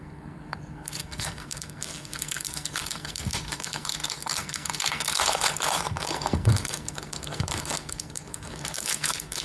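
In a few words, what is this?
binder rings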